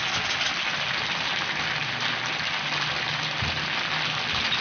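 Strips of pork and liver frying in a steel wok: a steady sizzle with fine crackling throughout.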